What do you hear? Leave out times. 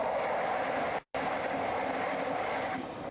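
Two coupled Class 47 diesel-electric locomotives, Sulzer twelve-cylinder engines, running light past at close range.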